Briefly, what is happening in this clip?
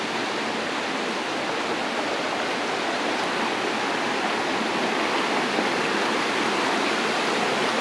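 Shallow rocky stream running over stones, a steady rush of water that grows gradually a little louder.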